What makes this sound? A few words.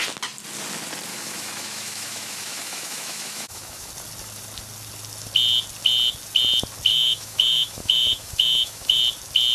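fire sprinkler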